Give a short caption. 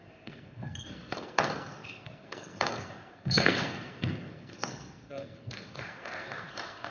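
A squash rally: the ball cracking off rackets and the court walls in an irregular series of sharp impacts, ringing in the glass court, with shoe squeaks on the floor between shots. It is the game-ball rally that decides the game.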